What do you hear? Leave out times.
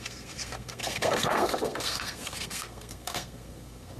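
Page of a hardcover picture book being turned by hand.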